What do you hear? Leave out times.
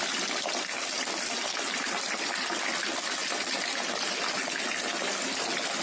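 Purple eggplant pieces frying in hot oil in a wok: a dense, steady crackling sizzle.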